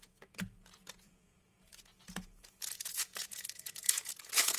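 A few soft knocks, then a dense stretch of crinkling and tearing from a plastic trading-card pack wrapper being opened, starting a little over halfway through.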